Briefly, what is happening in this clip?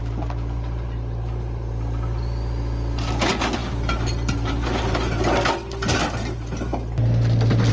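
Hydraulic excavator's diesel engine running steadily while its bucket and thumb tear into a cinder-block and timber building, with scattered crunches and cracks of breaking block and wood.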